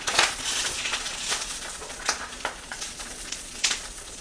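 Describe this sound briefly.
Mackerel fillet frying in cooking oil in a frying pan: a steady sizzle with frequent sharp crackles and pops of spattering oil.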